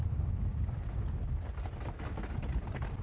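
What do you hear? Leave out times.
Wind buffeting the microphone and tyres rumbling on a dirt singletrack as a mountain bike descends at speed, with scattered short knocks and rattles from the bike over bumps.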